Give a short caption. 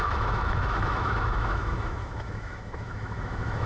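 Motorcycle under way, its engine running with road noise.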